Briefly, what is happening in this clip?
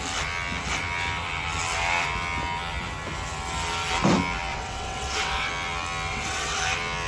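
Cordless electric hair clipper running with a steady buzz as it cuts short hair on the back and sides of the head, with scattered short ticks.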